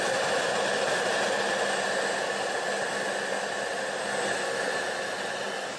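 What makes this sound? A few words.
hair dryer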